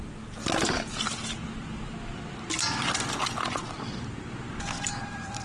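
Live climbing perch flapping in a stainless steel bowl, their wet bodies slapping and knocking against the metal in two short bursts, about half a second in and again around two and a half seconds in.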